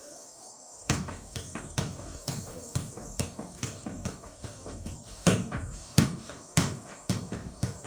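A football being juggled, the ball thumping off the foot in a steady rhythm of about two touches a second, with lighter taps between, starting a little over half a second in.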